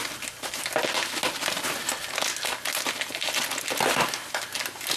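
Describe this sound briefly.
Nylon fabric of a stuffed camouflage MOLLE II medical pouch and the packed supplies inside it rustling and crinkling as the pouch is squeezed and pulled closed, with irregular sharp clicks and scrapes.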